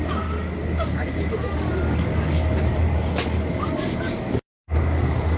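Cabin noise of a Haramain high-speed train running: a steady low rumble with faint passenger chatter, cutting out for a moment about four and a half seconds in.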